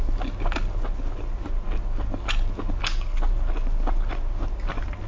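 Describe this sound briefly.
Close-miked chewing of crispy grilled skewered meat, with irregular sharp crunches and wet clicks from the mouth.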